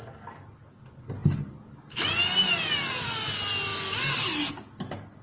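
Cordless drill-driver driving a screw into the melamine back panel of a cabinet. Its motor whines for about two and a half seconds, the pitch sagging and then rising briefly before it stops. A few light knocks come before and after.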